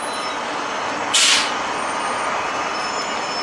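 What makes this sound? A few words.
bus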